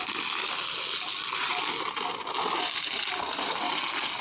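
Water from a garden hose spraying and splashing onto packed earth and brick paving, a steady splashing hiss.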